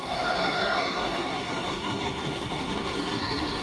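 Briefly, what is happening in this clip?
Live improvised electroacoustic noise performance.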